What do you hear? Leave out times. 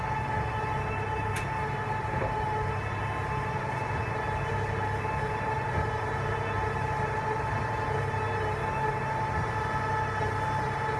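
Hi-Spec vertical feed mixer wagon running, its cone-topped auger turning and churning chopped forage through the tub in the last part of a mix. Steady machine drone with a constant high whine over a low hum.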